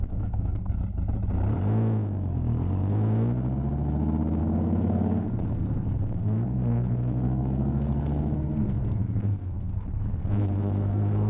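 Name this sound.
car exhaust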